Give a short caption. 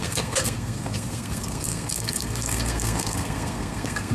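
Gasoline trickling from a motorcycle's gas tank through a rubber hose into a plastic gas can as the tank is drained by its petcock, with a few short sharp clicks.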